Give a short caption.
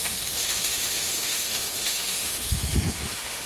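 Water gushing out of a rooftop drain spout and splashing onto the ground below, a steady rushing splash: runoff from washing the roof.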